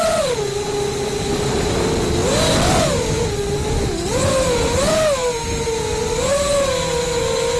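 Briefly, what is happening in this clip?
The four 2205 brushless motors and 5045 tri-blade propellers of a 220 mm FPV racing quadcopter, heard from the onboard camera.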